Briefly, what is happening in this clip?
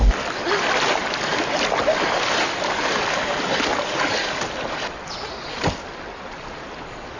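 Rushing river water with splashing.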